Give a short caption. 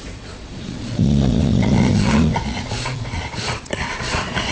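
A dog snoring.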